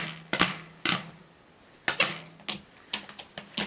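A small hand air pump worked in quick strokes, each a sudden puff of air that fades over a fraction of a second, about eight times at uneven intervals.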